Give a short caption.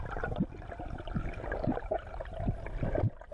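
Muffled water sound picked up underwater: water gurgling and rushing past the camera housing.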